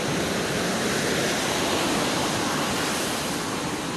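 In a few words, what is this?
ocean waves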